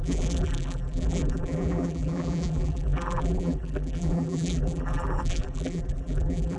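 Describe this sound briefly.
Mountain bike clattering and rattling over a rough, stony dirt trail at speed, with constant small knocks from the frame, chain and suspension and tyres crunching on stones and leaves. A steady low rumble of wind on the microphone runs underneath.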